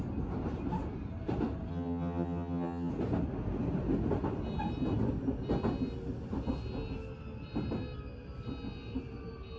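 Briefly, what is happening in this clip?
Shizuoka Railway commuter train running, heard from on board.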